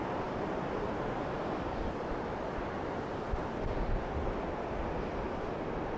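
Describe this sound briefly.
Rushing white-water river, a steady roar of fast water over rocks.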